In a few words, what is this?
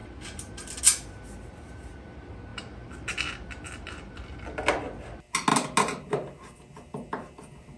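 handling noise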